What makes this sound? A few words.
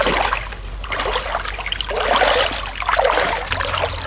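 water splashing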